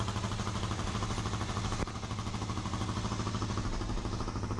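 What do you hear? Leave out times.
Honda TRX 400 quad's single-cylinder four-stroke engine idling steadily just after starting.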